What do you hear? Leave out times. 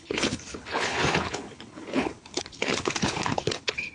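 Foil coffee bag crinkling as a hand squeezes and turns it, in several bursts of crackling with quieter gaps and small clicks between.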